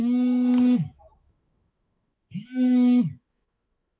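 A voice holding one steady note, twice, each time for about a second, the second starting about two and a half seconds in.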